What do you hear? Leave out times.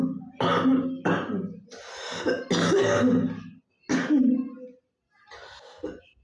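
A woman coughing over and over in separate loud bursts with short pauses between them: a real chesty cough that brings up phlegm.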